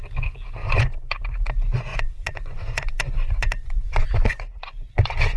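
Handling noise on a handheld action camera's microphone: irregular knocks, scrapes and clicks over a steady low rumble.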